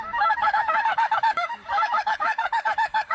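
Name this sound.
snow goose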